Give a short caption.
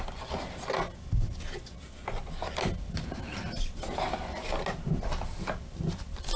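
Foil wrapper of a Panini Diamond Kings baseball card pack crinkling and tearing as it is ripped open by hand.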